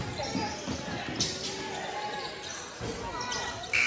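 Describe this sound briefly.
Basketball bouncing on a hardwood gym floor amid indistinct voices of players and spectators, echoing in a large gym.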